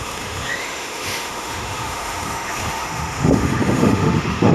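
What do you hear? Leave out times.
Radio-controlled model car driving over packed snow and ice: a faint steady motor whine, with knocks and scrapes as it bumps along.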